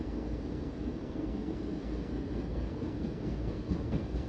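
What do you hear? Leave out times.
Freight train passing: tank cars rolling by on steel wheels with a steady rumble.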